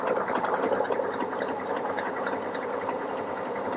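Pfaff Ambition 610 computerized sewing machine running steadily, stitching an applique stitch through stretch fabric with a fast, even patter of needle strokes.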